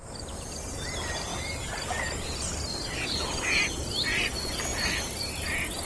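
Outdoor nature ambience: birds calling and chirping over a high, evenly repeating insect-like chirp and a low background rumble, fading in at the start.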